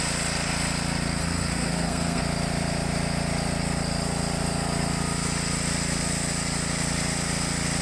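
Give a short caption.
Honda GC160 single-cylinder engine driving a pressure washer pump, running steadily under load with the high-pressure water jet hissing. It is running properly after its dirty carburetor was cleaned.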